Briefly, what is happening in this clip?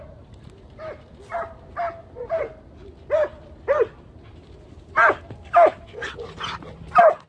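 Zagar hunting hound baying at a wild boar.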